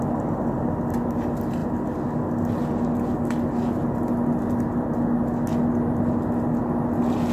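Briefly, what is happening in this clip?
Wood campfire burning strongly: a steady rush of flames with scattered sharp crackles and pops from the burning logs, over a steady low hum.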